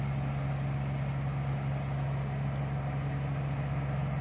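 Tracked rice combine harvester running steadily, its engine giving an even low hum that holds the same speed throughout.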